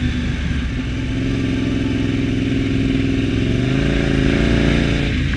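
Motorcycle engine running under way, its exhaust valves newly replaced. The pitch rises and falls gently with the throttle and drops about five seconds in.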